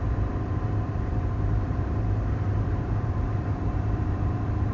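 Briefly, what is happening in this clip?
Steady road and engine noise of a vehicle cruising at motorway speed: an even low rumble with a faint steady hum above it.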